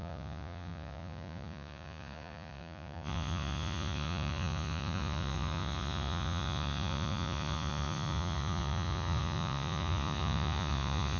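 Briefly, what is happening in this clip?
Kubota tractor diesel engines running steadily under load, dragging implements through flooded paddy mud.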